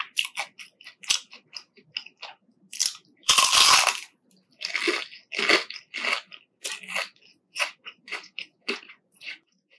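Crisp breaded fried chicken being bitten and chewed close to the microphone: a run of short crackly crunches, with one loud, longer crunch about three seconds in.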